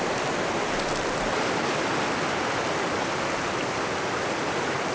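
River water rushing over rapids: a steady, even noise of flowing whitewater.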